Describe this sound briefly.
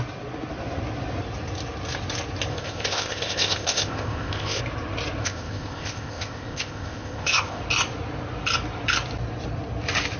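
Broth bubbling at a boil in a stainless steel pot, with scattered clinks and taps of utensils.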